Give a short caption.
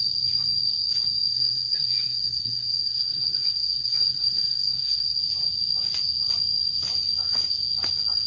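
Steady high-pitched chorus of insects, with faint small knocks scattered through it.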